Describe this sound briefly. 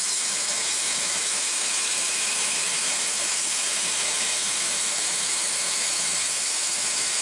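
Belt grinder running with a stainless steel Henckels chef's knife blade pressed to the abrasive belt: a steady grinding hiss over the motor's hum as a secondary bevel is cut along the edge.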